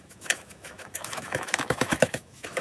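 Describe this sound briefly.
Paintbrush bristles scratching through damp worm castings and across a plastic tub: faint, irregular scratchy brushing strokes.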